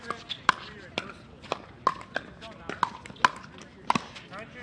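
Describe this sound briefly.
Pickleball paddles striking plastic balls: many sharp pops at irregular intervals, some with a brief hollow ring, over indistinct voices of players.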